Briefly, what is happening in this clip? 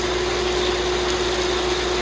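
Belarus MTZ-82 tractor's four-cylinder diesel engine running steadily, heard from the cab.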